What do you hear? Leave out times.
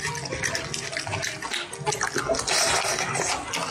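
Close-up wet chewing and lip-smacking while eating soft, fatty braised pork belly: a dense run of small moist clicks and smacks.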